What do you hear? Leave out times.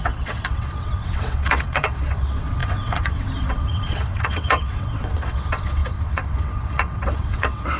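Scattered metallic clicks and knocks as aluminium chainsaw-mill rails and their sliding brackets are handled and their bolts loosened by hand.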